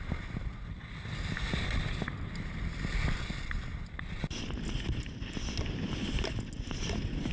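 Skis running and scraping over packed snow, with wind buffeting an action camera's microphone and a few sharp knocks, the loudest about five seconds in.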